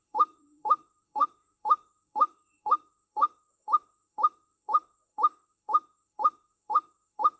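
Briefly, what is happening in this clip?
White-breasted waterhen (ruak-ruak) calling.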